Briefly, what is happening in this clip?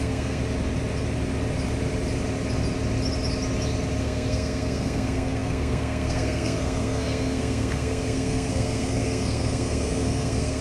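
Steady mechanical hum of a running motor or engine, an even drone with several constant pitches that does not change.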